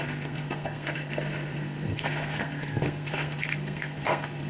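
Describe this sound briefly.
Soft, irregular taps and light slaps as half-boiled potato wedges are dropped into a bowl of wet spiced batter.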